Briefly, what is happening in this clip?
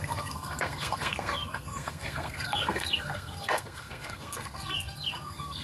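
Chickens clucking and calling over and over. Underneath, the sugar water in a metal basin sloshes as it is stirred with a wooden stick, with a few sharp knocks.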